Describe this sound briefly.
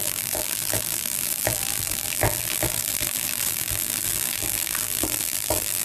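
Egg fried rice sizzling in a nonstick frying pan while a wooden spatula stirs and turns it, with irregular light knocks and scrapes of the spatula against the pan.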